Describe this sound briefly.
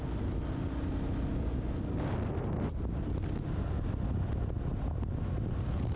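Wind buffeting the microphone on a moving Kawasaki KLR650 motorcycle: a steady, loud rumble of air noise at riding speed.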